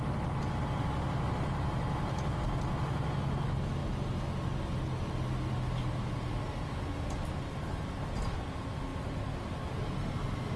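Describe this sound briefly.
A MAN NG 313 articulated city bus heard from inside while driving.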